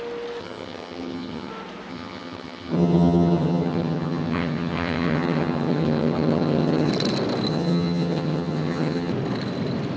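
A hand-turned stone quern grinding grain: the upper millstone rubbing over the lower one in a steady, grating rumble that begins suddenly about three seconds in.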